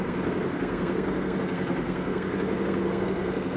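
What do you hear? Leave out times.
Honda CBR1000F's four-cylinder engine running steadily at idle on choke, first run after a carburettor rebuild.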